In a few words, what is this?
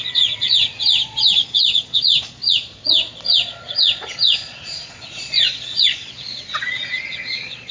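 bird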